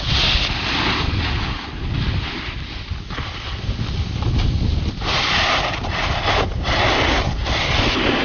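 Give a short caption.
Wind buffeting the action camera's microphone while a snowboard rides down a packed piste, its edge scraping the snow in surges with each turn.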